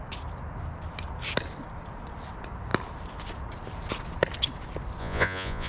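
Pickleball rally: paddles striking the hard plastic ball in sharp pops, roughly one every second or so, with fainter clicks in between.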